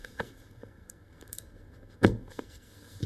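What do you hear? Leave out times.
A box cutter slitting the tape seal on a trading-card box, with several sharp clicks and knocks as the box is handled and its lid opened.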